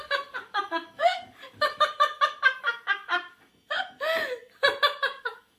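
A woman laughing heartily: a long run of quick, even 'ha-ha' pulses, then two shorter peals after a brief pause.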